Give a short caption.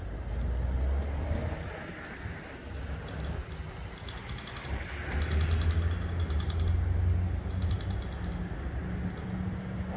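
2010 KME fire engine pulling out with a low engine rumble.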